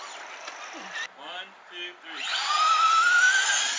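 Electric motor and drivetrain of a Traxxas Rustler RC truck whining at full throttle, the high whine climbing slowly in pitch as the truck accelerates across the pavement.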